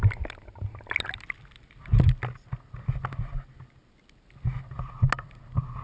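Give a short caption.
River water sloshing and gurgling around a waterproof action camera held at the surface and dipped under, with irregular splashes, muffled rumbles and sharp knocks against the housing.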